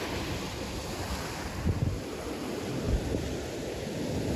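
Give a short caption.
Gulf of Mexico surf breaking and washing up a sandy beach, steady throughout, with wind buffeting the microphone.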